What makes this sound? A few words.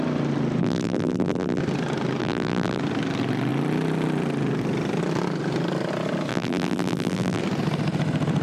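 lawnmower engine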